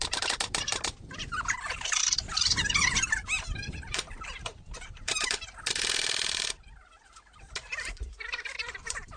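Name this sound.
power drill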